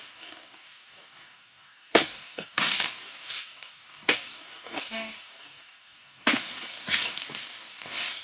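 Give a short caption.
Pole-mounted dodos pruning chisel chopping and breaking dry oil palm fronds: about eight sharp hits at irregular intervals, some trailing into crackling.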